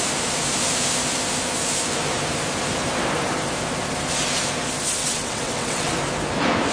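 Steady, loud hiss of a CNC cutting torch slicing through thick steel plate, sparks spraying, swelling brighter a few times.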